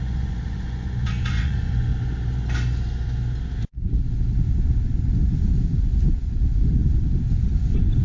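A sailing yacht's inboard engine running steadily with a low drone. After a cut about halfway through, the low rumble turns rougher and more uneven.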